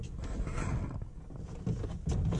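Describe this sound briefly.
Plastic water pipes and push-fit fittings being handled close up: frequent knocks, clicks and rubbing.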